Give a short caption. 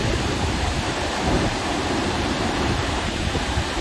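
Steady rush of water from Naruko Dam's 'sudare' release: water spilling over the concrete arch dam's crest and sheeting down its face.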